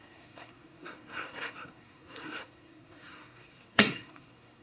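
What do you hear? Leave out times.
Nozzle of a squeeze bottle of liquid craft glue scraping across card stock as glue lines are drawn on, in several scratchy strokes.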